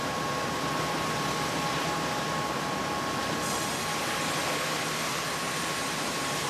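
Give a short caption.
Hardwood sawmill headrig line running: loud, steady machinery noise from the log carriage, log deck and band saw, with a steady high whine running through it.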